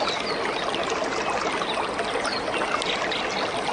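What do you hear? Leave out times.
Waterfall pouring into a rocky pool: a steady rush of water.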